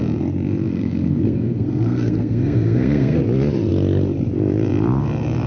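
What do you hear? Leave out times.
Motocross dirt bike engines revving hard. Their pitch rises and falls again and again as the bikes accelerate out of turns and pass by.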